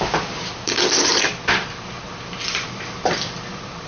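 Plastic clicks and rattles of a small portable radio being handled and its controls worked: a quick run of clicks about a second in, then a few single clicks.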